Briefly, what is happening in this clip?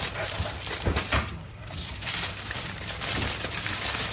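Aluminium foil and greaseproof paper being crumpled and scrunched by hand into a tight parcel: an irregular crinkling that runs on.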